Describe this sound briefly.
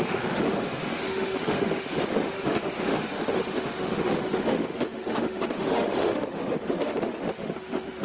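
Boeing 767-200's twin jet engines running at taxi power: a steady rushing noise with a faint high whine, as the airliner taxis. Gusty wind buffets the microphone throughout.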